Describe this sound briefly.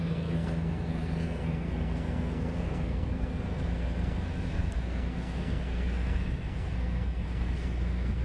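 Steady low wind rumble on the microphone of a moving bicycle.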